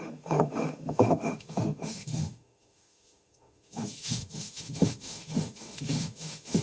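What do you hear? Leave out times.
Stone roller worked back and forth over a flat grinding stone, crushing shallots, garlic and fennel seeds into a masala paste. It goes in runs of quick rasping strokes broken by a few short pauses.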